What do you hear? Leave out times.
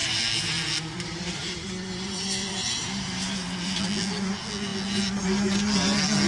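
Several small motocross bikes racing on a dirt track, their engines revving in overlapping notes that rise and fall as they accelerate and ease off.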